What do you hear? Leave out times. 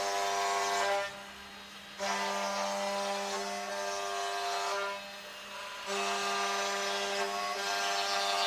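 Electric spindles of an MSK2612 wooden-door lock-hole and hinge-slot drilling machine cutting into the door edge.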